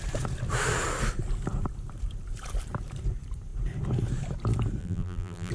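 Wind on the microphone, with small splashes and sloshing as a landed golden trevally is handled in shallow water at the shore. There is a brief louder rush of splashing about half a second in.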